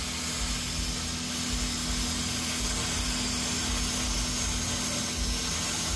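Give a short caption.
Cutting torch hissing steadily as it cuts a factory suspension bracket off a Jeep Wrangler JL's steel frame, throwing sparks.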